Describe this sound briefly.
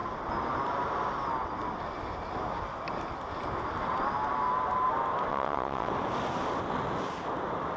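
Airflow rushing over an action camera's microphone in paraglider flight.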